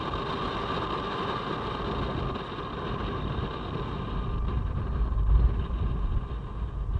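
Kawasaki Versys-X 250 parallel-twin motorcycle cruising on a highway, its steady engine note mixed with wind and road noise at a helmet-mounted camera. A low rumble grows louder about four and a half seconds in.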